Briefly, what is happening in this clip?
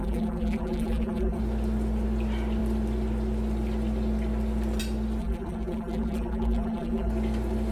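Pork frying in oil in a pan, sizzling steadily under a constant low hum, while a metal spoon stirs a stainless stockpot of kare-kare peanut sauce.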